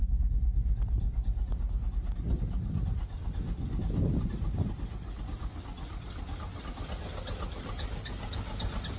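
1987 GMC V-Series pickup engine idling roughly with a heavy misfire, the engine not happy. Its low running sound sags and stumbles partway through, and a regular ticking comes in over the later part.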